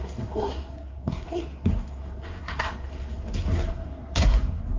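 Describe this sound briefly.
Thumps and bumps of a toddler climbing and dropping onto a leather sofa's cushions, with his short vocal sounds in between.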